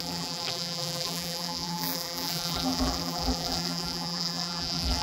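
Brush cutter engine running steadily at a distance: a constant drone, with a steady high-pitched hum above it.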